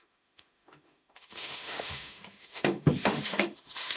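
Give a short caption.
Handling noise: a few faint taps and knocks.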